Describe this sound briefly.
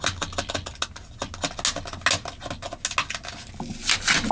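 Paper backing being peeled and torn off a plastic blister pack holding Beyblade X tops.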